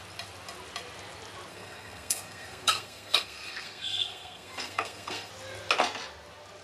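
Chicken sizzling in hot oil in a pot while ground masala paste is scraped off a plate with a spoon and stirred in with a wooden spatula, which knocks and scrapes against the pot several times, over a steady low hum.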